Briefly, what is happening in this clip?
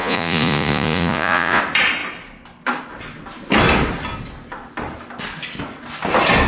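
Irregular clanks and knocks of heavy steel parts being handled around a snowplow mount and its chain.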